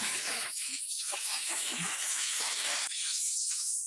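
Heavy canvas awning fabric rustling and swishing as it is handled and pulled into place overhead, a continuous noisy rush with a brief dip about three seconds in.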